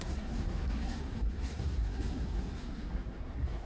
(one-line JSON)
{"title": "Montreal: Train Tracks in St. Henri - Train Tracks in St. Henri", "date": "2008-01-26 12:22:00", "description": "equipment used: iPod DIY custom Binaural Headphone mounted mics DIY mic amplifiers and Belkin iPod interface\nI wanted to capture the train sounds in St. Henri a historic rail hub of Quebec.It is a recoring of a complete train passing, with many different types of car going by so it makes it quite dynamic. Sadly you can hear my camera going off early in the recording, but i thought it was ok anyway...", "latitude": "45.47", "longitude": "-73.59", "altitude": "23", "timezone": "America/Montreal"}